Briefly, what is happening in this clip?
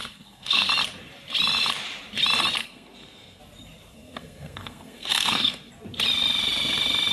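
Cordless power wrench spinning a socket on the headset nut of a Kugoo S1 electric scooter's steering stem, loosening it. It runs in short whirring bursts: five quick bursts, a pause.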